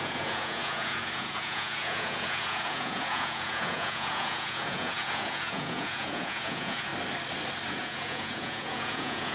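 Hot-water pressure washer spraying at high pressure against an excavator's steel panels: a steady, loud hiss of the jet, with the washer's 14 hp Kohler gasoline engine running steadily underneath.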